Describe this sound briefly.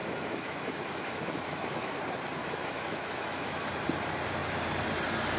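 A vehicle's engine running steadily.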